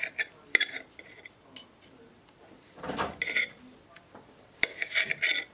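Table knife and fork cutting through a toasted egg-and-cheese sandwich, the metal scraping and clinking against the plate in three short bursts, each with a sharp click.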